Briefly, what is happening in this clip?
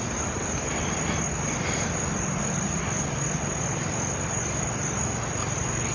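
Insects trilling in a steady, high-pitched drone, with faint scattered chirps and a faint low rumble underneath.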